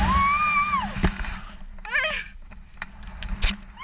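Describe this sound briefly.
A woman screaming during a rope-jump free fall and swing: about four long, high-pitched cries, one wavering.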